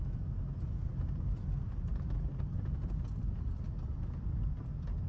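Steady low rumble of a Toyota car driving slowly along an unpaved dirt track, heard from inside the cabin: tyre and road noise with a few faint clicks.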